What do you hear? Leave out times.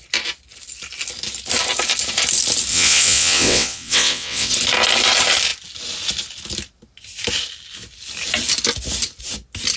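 Beaded necklaces and metal chain jewelry clinking and rattling as a hand rummages through a tangled pile, with scattered small clicks.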